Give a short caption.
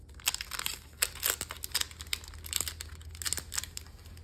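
Foil-lined Pokémon booster pack wrapper being torn open and crinkled, with the cards inside handled.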